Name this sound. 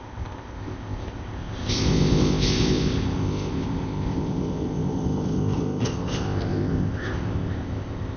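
car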